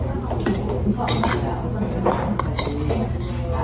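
A metal spoon clinking and scraping against a stainless steel bowl while eating, with about five sharp clinks in the first three seconds.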